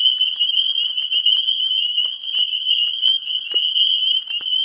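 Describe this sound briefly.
Crickets trilling without a break in a high, even tone, with faint scattered ticks.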